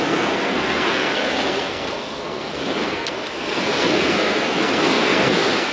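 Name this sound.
ocean waves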